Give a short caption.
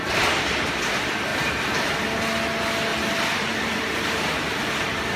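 Horizontal hydraulic cardboard baler running.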